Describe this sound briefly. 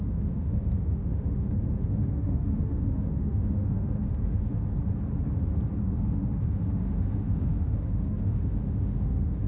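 A car driving: steady low rumble of engine and road noise, with no change in speed.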